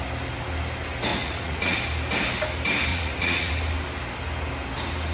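Light metallic knocks and clinks from a spiral bevel gear being handled and seated on its shaft in a cast gearbox housing. There are about five knocks roughly half a second apart, a pause, then more near the end, over a steady low hum.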